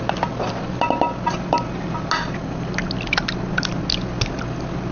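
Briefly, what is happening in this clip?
Milk pouring from cartons into a large stainless steel mixing bowl of eggs, with scattered clinks against the bowl early on and a steady low hum beneath.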